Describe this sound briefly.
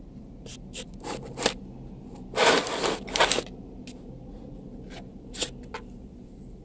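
Brass wire being handled over a stone bench block: scattered light clicks and taps.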